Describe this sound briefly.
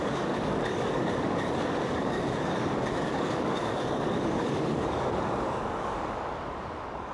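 Stockholm commuter train passing close by on an open bridge.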